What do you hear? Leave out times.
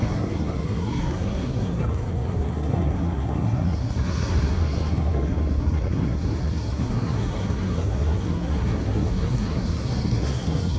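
Loud, steady rush of wind buffeting the microphone together with the zip-line trolley's pulleys running along the steel cable at speed.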